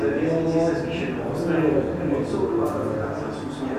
Český Krumlov, Tschechische Republik - Restaurace U Zelené Ratolesti
Český Krumlov, Tschechische Republik, Restaurace U Zelené Ratolesti, Plešivec 245, 38101 Český Krumlov
Český Krumlov, Czech Republic, 7 August